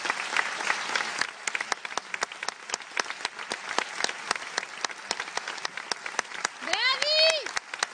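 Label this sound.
audience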